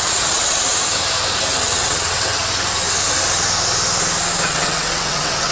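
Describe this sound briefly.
Small single-cylinder petrol engine running steadily under load, driving a hammer-mill chopper-grinder that grinds dried corn kernels into flour, with a loud steady hiss from the milling.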